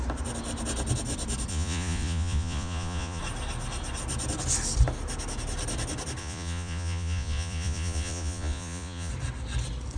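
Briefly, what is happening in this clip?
Coloured pencil scratching and rubbing back and forth on paper, shading in an area, with a few brief clicks along the way.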